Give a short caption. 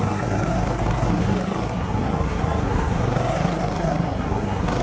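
Go-kart's small petrol engine running hard, heard up close, its pitch rising and falling over and over as the throttle is worked through the corners.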